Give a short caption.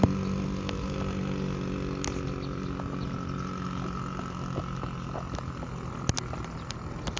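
A motor vehicle's engine passing by.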